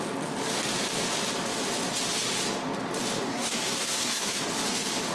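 Crinkling and rustling of kraft packing paper and a plastic bag being handled as a wrapped exhaust muffler is lifted out of a cardboard shipping box, with louder crackles about two and four seconds in.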